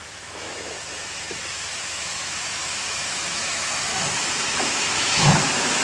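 Ty3-2 steam locomotive getting under way: a steady hiss of steam from the open cylinder cocks, growing louder, with slow exhaust chuffs coming in about three and a half seconds in, a little under a second apart.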